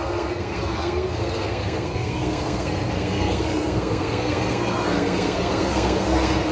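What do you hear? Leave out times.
A field of 410 sprint cars racing on a dirt oval, their open-wheel V8 engines running together at speed. It is a loud, continuous engine noise that swells and eases slightly as the cars come round.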